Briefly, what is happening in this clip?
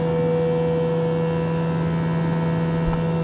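A steady machine hum: a strong low drone with several higher steady tones over a hiss.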